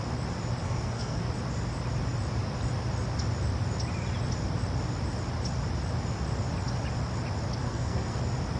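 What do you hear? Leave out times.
Crickets chirring steadily in a continuous high trill, with a faster pulsing layer above it, over a low steady rumble.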